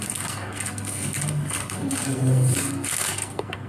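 Plastic packaging crinkling and rustling as a phone's back cover is worked out of its sleeve and handled, in irregular crackly bursts with a couple of sharper clicks near the end.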